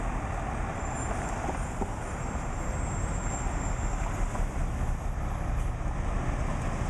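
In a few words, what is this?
siren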